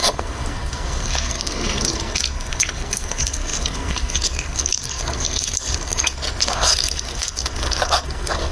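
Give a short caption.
Large red shrimp being peeled and eaten close to the microphone: the shells crackle and tear under the fingers, with sucking and chewing. A steady low hum runs underneath.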